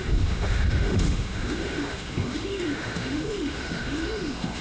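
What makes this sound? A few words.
pigeon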